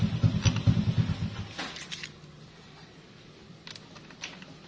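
A nearby engine's low, rapid pulsing fades away about one and a half seconds in. Then come a few light metallic clicks as the starter gear is pushed onto its shaft in the motorcycle engine's side case.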